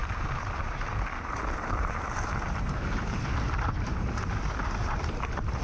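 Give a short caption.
Helmet-camera sound of a mountain bike descending fast over gravel and rocky trail: steady wind rush on the microphone with a constant rattle and clatter of tyres and bike over stones.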